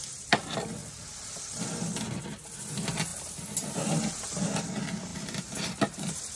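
A few sharp metal clicks and taps as the stainless steel box-section frame and the welder's earth clamp are handled and set in place, over an uneven low rumble that comes and goes.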